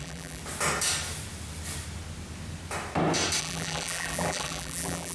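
Cloth rag rubbing wood stain onto a wooden tomahawk handle in short strokes. A sharp knock a little past halfway is the loudest sound, followed by more rubbing and handling.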